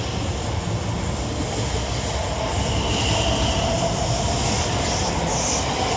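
Class 345 Aventra electric multiple unit pulling out past the platform, with a steady rumble of wheels on rail and a faint electric whine that rises slowly in pitch as it gathers speed.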